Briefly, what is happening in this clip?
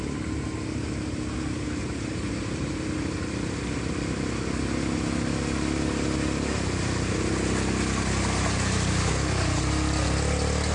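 ATV (quad bike) engines running and revving as the quads drive through a shallow stream.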